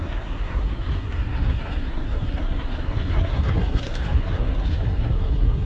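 Wind buffeting the microphone of a camera mounted on a mountain bike rolling down a dirt road: a steady low rumble with scattered small clicks and rattles from the bike over the rough ground.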